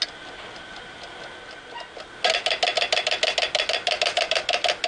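Mechanical alarm clock for the semi-deaf ringing its single dome bell: the hammer strikes rapidly, about ten strokes a second, starting about two and a half seconds in and lasting about three seconds.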